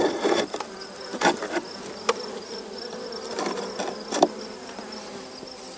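Honeybees humming over an open hive, a faint steady buzz from a calm colony. Several light clicks and taps of a hive tool against the wooden frames break through it.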